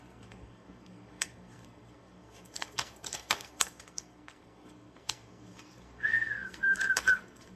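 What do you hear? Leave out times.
Oracle cards being handled and shuffled.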